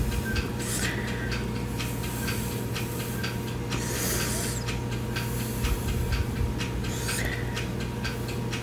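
Steady, regular ticking, several ticks a second, over a low electrical hum. A few brief rustles, about a second in, around four seconds and near seven and a half seconds, come from the cat's fur brushing against the phone.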